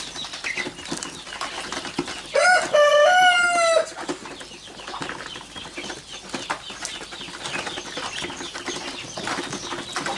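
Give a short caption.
Young Muscovy ducklings pecking and scratching at the sandy floor with a constant patter of small clicks and some short peeps.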